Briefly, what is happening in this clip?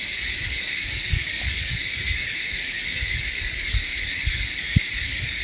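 Steady chirring of insects, an unbroken high hum at two pitches, with faint low thumps now and then.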